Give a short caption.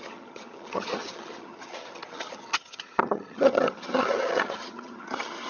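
Painter's masking tape being pulled off the roll, torn and rubbed down by hand onto the back of a plastic car bumper, as irregular sharp rips, crinkles and rubs.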